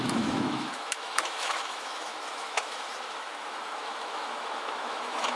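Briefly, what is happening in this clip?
Steady hiss of traffic on a snowy, slushy freeway, with scattered faint ticks.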